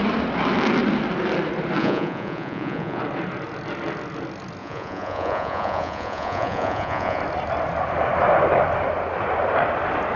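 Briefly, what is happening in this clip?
Jet noise from a Eurofighter Typhoon FGR4's twin Eurojet EJ200 turbofans as it banks through its display.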